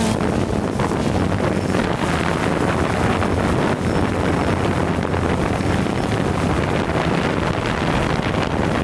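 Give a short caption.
Steady, loud rushing of wind and motor noise on the microphone of a camera carried in flight.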